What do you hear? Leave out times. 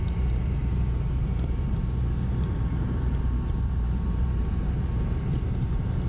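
Model train running through a tunnel, heard from a camera riding on it: a steady low rumble of wheels and motor with a faint steady whine.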